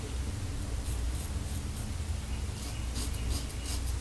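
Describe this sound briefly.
Fine Accoutrements Marvel double-edge safety razor scraping through mustache stubble on the upper lip: a faint, scratchy crackle in short strokes.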